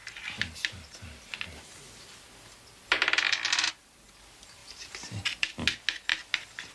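A small die thrown and clattering on a wooden tabletop, with scattered sharp clicks and taps, a dense rattle of about a second near the middle, and a quick run of clicks near the end.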